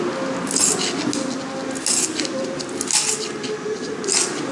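Parrot-beak tile nipper nibbling tiny pieces off the edge of a ceramic tile: four sharp crunching snips, roughly a second apart, as the tile splinters and crumbles under the jaws.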